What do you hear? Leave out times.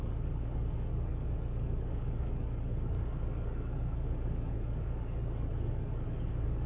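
Vehicle engine idling, heard from inside the stopped cab: a steady, unchanging low rumble.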